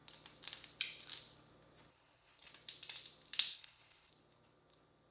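Shells of cooked crawfish cracking and crackling as they are peeled by hand: two bursts of small snaps, the sharpest about three seconds in.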